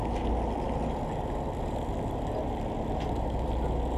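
The fishing boat's engine running steadily, a continuous low, muffled hum with no change in pitch.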